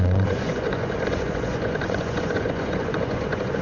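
A brief murmur of a man's voice just after the start, then a steady faint hum from an old desktop computer's cooling fan, heard through a video call.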